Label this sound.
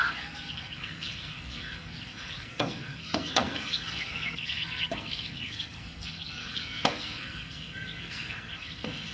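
birds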